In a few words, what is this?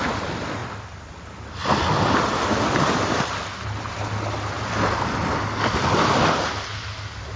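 waves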